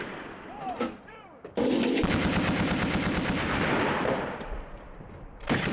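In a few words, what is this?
grenade launcher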